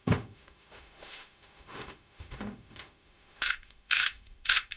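A single thump, then faint handling noises and a quick run of sharp, crackly rustles in the last second and a half, as items are handled during cooking preparation.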